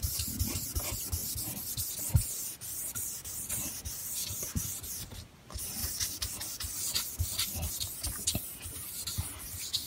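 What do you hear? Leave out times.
Fine 4000-grit wet-and-dry sandpaper rubbed back and forth by hand on a wet guitar finish, making a soft, hissing scrape of quick strokes. This is wet-sanding out scratches before polishing.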